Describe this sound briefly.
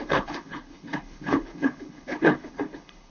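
Wooden scratch stick scraping the black coating off scratch-art paper in quick short strokes.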